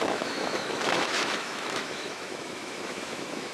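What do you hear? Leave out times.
Motorbike engine and wind noise heard from the bike while riding.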